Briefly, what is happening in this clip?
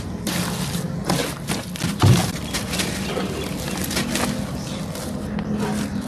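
Hands crumbling lumps of dried sand-cement over a tub of water: irregular crunching and crackling with a few sharp cracks, crumbs and powder dropping into the water.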